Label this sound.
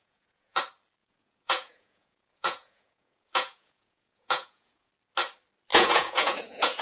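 metronome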